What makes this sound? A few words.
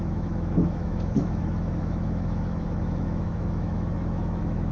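car engine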